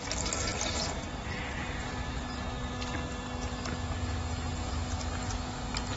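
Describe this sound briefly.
Thin stream of water trickling from a battery-powered toy sink faucet onto a plastic plate, faint, with a few light plastic clicks.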